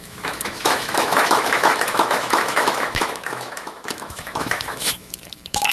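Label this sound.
audience applause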